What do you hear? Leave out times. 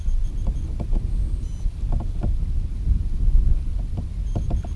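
A pedal-driven kayak moving through choppy water, with small irregular splashes and ticks of water against the hull over a steady low wind rumble on the microphone.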